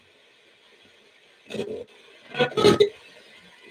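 A manual-tune radio being swept across the dial as a spirit box: faint static, then about two seconds in, two short chopped bursts of broadcast sound as it passes stations.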